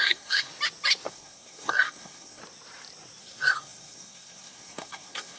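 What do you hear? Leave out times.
Baby monkey giving short, high, squeaky cries, some single and some in quick runs of five or six, over a steady high drone of insects.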